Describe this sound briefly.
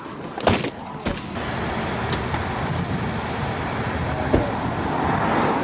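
Storm chasers' car.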